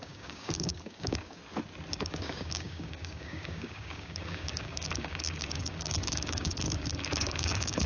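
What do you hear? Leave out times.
Mountain bike ridden over a rough dirt trail.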